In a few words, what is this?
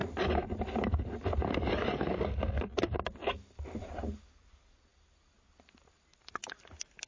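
water splashing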